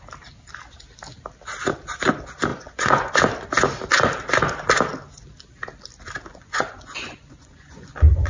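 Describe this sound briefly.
A husky eating from a small bowl: bouts of chewing and crunching, separated by short pauses.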